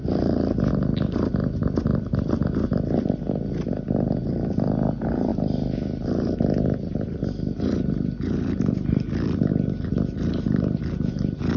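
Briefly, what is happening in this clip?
Norwegian Forest Cat kitten purring steadily and continuously.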